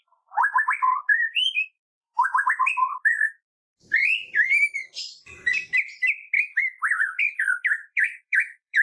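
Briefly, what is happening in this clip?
White-rumped shama singing: loud, varied whistled phrases and fast trills, broken by short harsh rasping notes and brief pauses between phrases.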